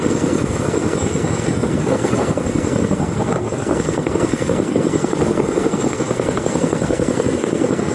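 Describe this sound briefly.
CH-47SD Chinook tandem-rotor helicopter with its twin turboshaft engines at power, lifting off and hovering low: a rapid, even beat of the two rotors under a steady high turbine whine.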